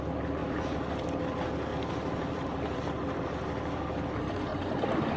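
Pilot boat's engine running steadily at low speed, over a wash of water and wind. The engine's steady hum changes near the end.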